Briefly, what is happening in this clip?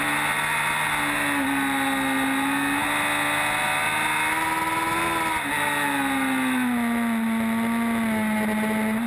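Sportbike engine at high revs, heard from a camera mounted on the bike: its pitch climbs under acceleration and sinks under braking, with a few sudden jumps in pitch at gear changes.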